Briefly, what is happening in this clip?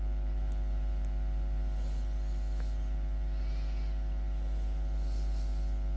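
Steady electrical mains hum: a low drone with a buzz of many fixed tones above it, unchanging throughout, with faint brief hisses now and then.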